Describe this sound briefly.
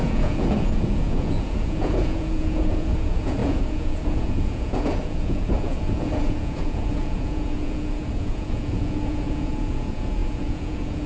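Meitetsu 6000 series electric train running on track.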